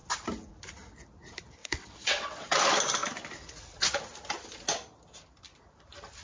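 Hand tools being handled on a garage workbench: scattered clicks and metal clinks, with a brief louder rustle about two and a half seconds in.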